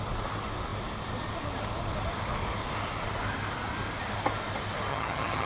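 Electric RC racing trucks running on an asphalt track, their motors and tyres making a whirring hiss that swells near the end as the pack comes closer. There is one sharp click about two-thirds of the way through.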